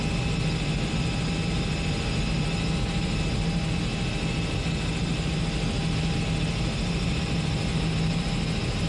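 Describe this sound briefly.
Robinson R66 turbine helicopter in steady level flight, heard from inside the cabin. A constant low drone from the rotor and turbine runs with a few steady higher whining tones above it.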